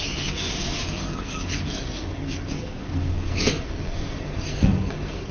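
Wooden spatula rubbing and scraping in a nonstick pan of milk as it is stirred, with a few soft knocks, over a low steady hum.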